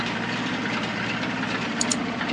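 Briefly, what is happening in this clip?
Diesel engines running steadily under load: a farm tractor pulling an old Mercedes truck to tow-start it, while the truck's six-cylinder Mercedes diesel is turned over by the tow.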